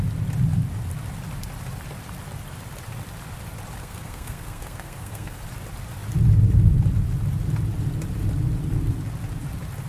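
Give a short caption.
Steady rain hissing, with two low rolls of thunder.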